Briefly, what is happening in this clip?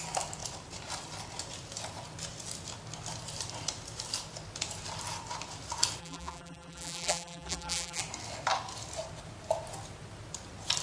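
Clear slime being squeezed out of a plastic jar and pressed and stretched by hand, making irregular sticky little crackles, pops and clicks.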